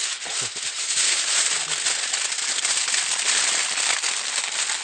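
Aluminium foil being crumpled and crinkled by hand: a dense, continuous crackling rustle.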